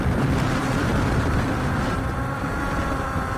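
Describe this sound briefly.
Walkera Scout X4 quadcopter's electric motors and propellers running in flight, heard from on board.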